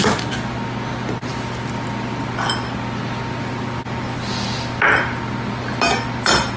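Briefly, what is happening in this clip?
A chef's knife cutting kernels off an ear of corn on a wooden cutting board, with a few sharp knocks of knife and cob against the board.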